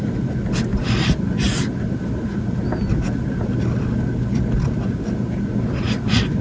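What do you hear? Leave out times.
Parker 50 Falcon fountain pen's integrated nib scratching faintly across paper in many short strokes, coming in little clusters as a small drawing is sketched in dashes.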